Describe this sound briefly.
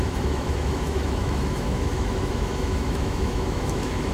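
Battered banana fritters frying in hot oil in a pan: a steady sizzling hiss over a constant low rumble.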